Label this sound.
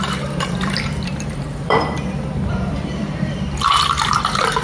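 liquid pouring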